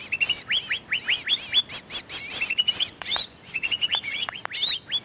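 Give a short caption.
Bird-trapping lure recording used to attract green leafbirds (cucak ijo), made from the calls of small songbirds (sirtu, jantung and trucukan hutan). It is a dense, unbroken run of rapid high chirps and twitters.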